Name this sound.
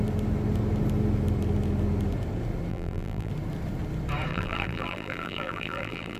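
truck engine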